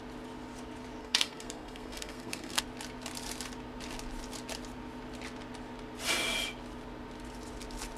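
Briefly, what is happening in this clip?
Sporadic small clicks and rustles of a trading card and plastic bag being handled on a desk.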